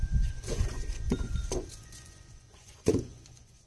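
Wood fire crackling in an open-door cast-iron wood stove, with scattered small pops and one sharper pop about three seconds in. A low rumble of wind on the microphone sits underneath and fades about halfway through.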